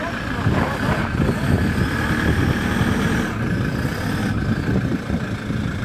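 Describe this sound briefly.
A vehicle engine running, with voices in the background, for most of the time.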